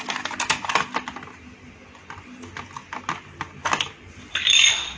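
Scattered light clicks and taps of a hard plastic toy train being handled and turned over in the hand, with a short louder burst near the end.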